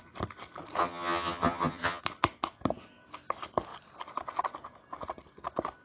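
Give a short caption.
Sticky homemade slime squeezed and kneaded by hand in a plastic container.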